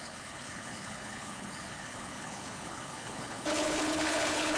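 Road noise from a vehicle on a road, then suddenly much louder: a passenger train passing with its horn sounding a steady blast.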